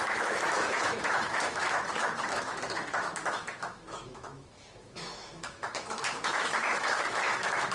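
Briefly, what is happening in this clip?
Audience applauding.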